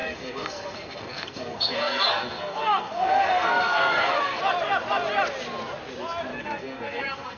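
Several male voices shouting and calling to one another across a field hockey pitch, busiest from about one and a half seconds in, with a few sharp knocks.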